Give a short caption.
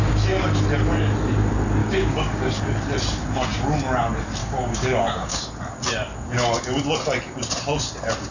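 A steady high-pitched insect trill under distant voices, with scattered sharp knocks.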